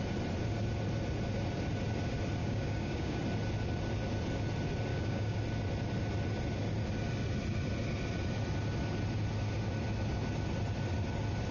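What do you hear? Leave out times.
Airliner cabin noise during the descent to land: a steady drone of engines and airflow with a strong low hum and a thin, steady whine above it.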